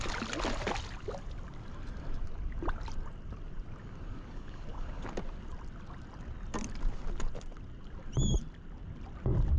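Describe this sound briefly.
Hooked brown trout splashing at the surface of a stream in a few bursts.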